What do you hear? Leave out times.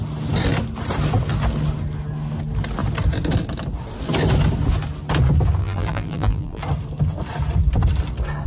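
Handling noises of rigging a canoe shelter: paddles and rope being worked against the canoe, irregular knocks and rustling with a few louder knocks, over a steady low hum.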